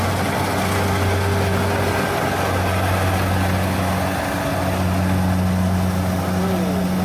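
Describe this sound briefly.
Kubota DC70 rice combine harvester running while it cuts and threshes ripe rice: a steady low diesel engine drone under a broad rushing noise from the machine.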